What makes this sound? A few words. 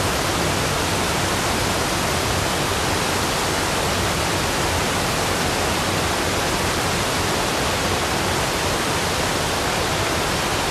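waterfall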